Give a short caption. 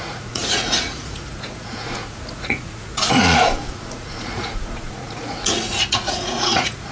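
A metal fork clinking and scraping against a tray in irregular short bursts as pieces of barbecue pork chop are scooped into tortillas.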